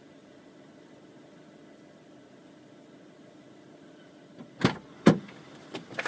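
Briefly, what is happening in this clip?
A faint steady hum in a vehicle cab.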